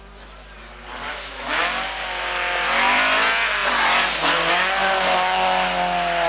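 Rally car engine approaching at speed, its revs rising and dropping with lifts and gear changes. It gets much louder about two and a half seconds in as the car nears.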